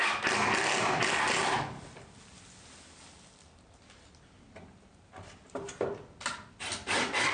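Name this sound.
hammer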